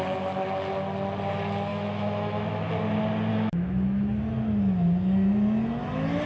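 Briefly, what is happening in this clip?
Tuned high-powered performance cars accelerating flat out in side-by-side roll races, engines revving hard, each engine note climbing through the gears with dips at the shifts.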